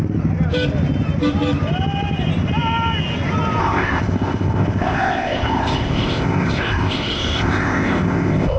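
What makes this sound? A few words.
firecrackers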